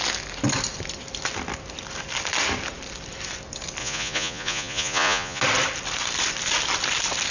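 Plastic wrapping crinkling and crackling as a bundle of trading cards is cut open and unwrapped by hand, with a few sharp louder crackles.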